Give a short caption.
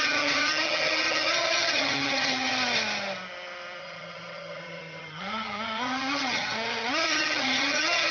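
Traxxas 3.3 two-stroke nitro engine in an RC truck on a roller stand, being broken in. It idles.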